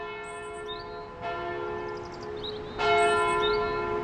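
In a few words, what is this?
church bell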